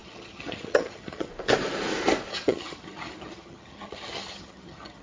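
A small kraft cardboard box being opened by hand, and the packing inside rustled. There is a sharp tap about a second in, then a burst of rustling with a couple of cardboard clicks, and softer rustling later.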